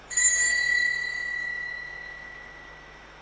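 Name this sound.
altar bell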